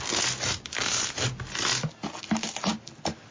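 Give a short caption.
Slime being pressed and kneaded by hand: loud, dense crackling and popping of air pockets bursting in the slime.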